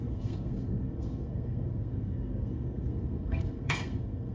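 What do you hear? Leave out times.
Broth poured from a frying pan into plastic meal-prep containers, with light clinks of cookware and utensils over a steady low hum. One sharp clink.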